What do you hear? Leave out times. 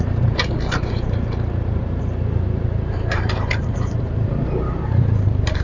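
Motorcycle ridden slowly with its engine a low steady hum. About a dozen sharp metallic clinks and jingles are scattered through, often in quick pairs.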